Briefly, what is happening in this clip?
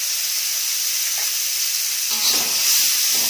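Spice paste and tomatoes frying in an aluminium wok, a steady sizzling hiss.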